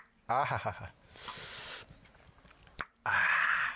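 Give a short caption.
A man reacting to the tingling heat of red ant chutney in his mouth.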